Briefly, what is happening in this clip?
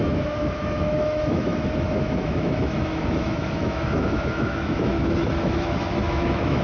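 Seibu 2000 series electric commuter train (set 2047F) running, heard from inside the car.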